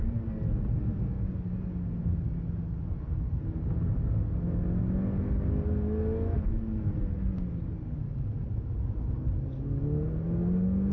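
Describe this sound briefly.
Streetstock race car's engine at full throttle, heard from inside the cabin, revving up in pitch several times and dropping back between.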